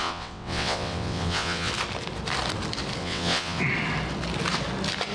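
Paper and plastic wrapping being cut and torn off a glass bottle: a dense run of crinkling and tearing.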